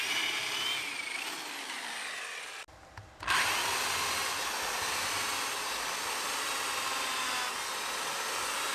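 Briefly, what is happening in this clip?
Electric drill with a twist bit boring holes through pine 2x2 framing.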